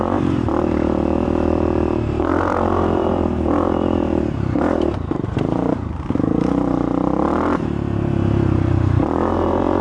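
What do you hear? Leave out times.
Honda CRF250F's single-cylinder four-stroke dirt bike engine under way, its note rising and falling over and over as the throttle is opened and closed.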